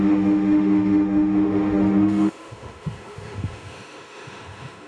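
An RC plane's motor running steadily at high power, heard loud and close with a strong hum. About two and a half seconds in it cuts to the same plane heard faintly from the ground: a thin steady hum with scattered low thumps.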